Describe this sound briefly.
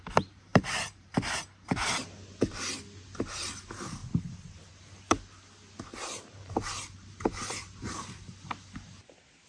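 Knife working raw potatoes.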